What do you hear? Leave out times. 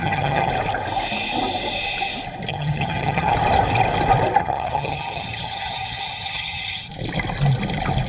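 Scuba diver breathing through a regulator underwater.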